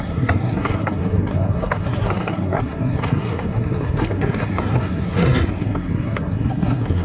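Car cabin noise while driving: a steady low road and engine rumble with frequent small clicks and rattles, and a louder knock about five seconds in. The sound cuts off abruptly near the end.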